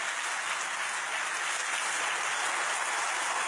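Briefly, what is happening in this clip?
A large audience applauding steadily, the clapping blending into an even wash of sound.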